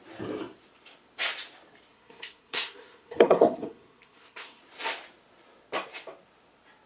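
Scattered knocks, clatters and scrapes of handling a red 20-gallon upright air compressor and its fittings, with a heavier clunk about three seconds in.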